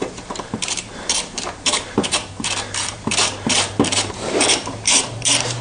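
A hand socket ratchet clicking as a motorcycle's rear-axle chain adjuster bolt is run in to set chain tension. The clicks start sparse and settle into an even rhythm of about three to four a second.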